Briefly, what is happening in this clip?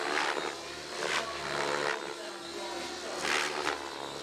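Electric RC 3D helicopter flying aerobatics.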